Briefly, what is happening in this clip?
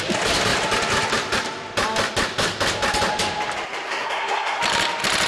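Airsoft guns firing in rapid bursts and single shots, a fast clatter of sharp pops echoing in a large warehouse.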